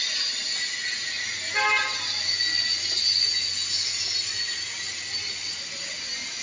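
A single short horn toot, pitched and lasting under half a second, sounds about a second in over a steady background hiss.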